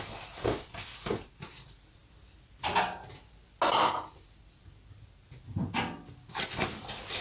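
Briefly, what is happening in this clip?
Laundry being handled and loaded into a front-loading washing machine: fabric rustling with scattered knocks and clinks.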